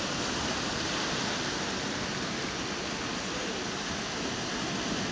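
Shallow seawater washing over sand and around black volcanic rocks at the water's edge: a steady rushing noise.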